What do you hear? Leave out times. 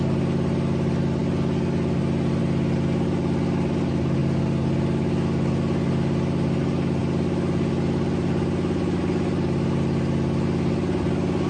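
BluePrint 355 small-block Chevy V8 with a Comp Cams XE274H flat-tappet cam running loud and steady during its camshaft break-in. It is loud because the exhaust headers are open, not yet connected to the side pipes.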